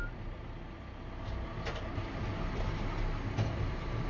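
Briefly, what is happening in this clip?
Caterpillar 420F IT backhoe loader's diesel engine running under load as the machine drives around.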